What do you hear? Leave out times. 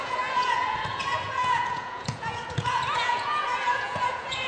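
Live court sound of an indoor netball game: shoes squeaking on the court floor and players calling to each other over a murmuring crowd.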